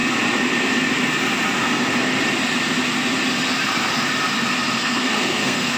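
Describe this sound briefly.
Horizontal band sawmill running, with a steady high-pitched squeal from the saw.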